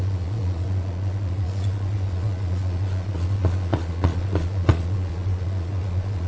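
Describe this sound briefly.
Wire whisk stirring thick batter by hand, clicking against the side of the bowl. There are a few single clicks.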